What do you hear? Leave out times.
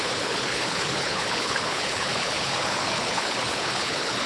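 Mountain stream rushing over rocks: a steady, even rush of flowing water.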